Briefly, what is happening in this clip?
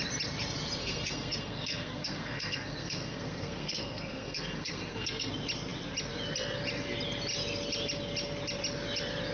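Great spotted woodpecker nestlings begging from the nest hole.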